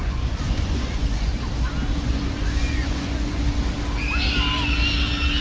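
Beach ambience: a steady low rumble of wind on the microphone under faint, distant voices of people in the water and on the sand. About three and a half seconds in, a high wavering shout or shriek cuts in and lasts to the end.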